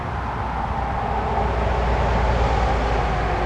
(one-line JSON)
{"title": "Schwäbisch Gmünd, Deutschland - B 29", "date": "2014-05-12 12:15:00", "description": "Bundesstraße (federal highway) near HfG", "latitude": "48.79", "longitude": "9.76", "altitude": "304", "timezone": "Europe/Berlin"}